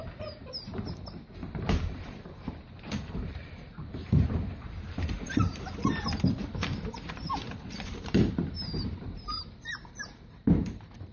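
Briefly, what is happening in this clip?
A litter of seven-week-old puppies squabbling over raw chicken backs: high squeaky whines and yips, with scattered sharp knocks and thumps on the hardwood floor.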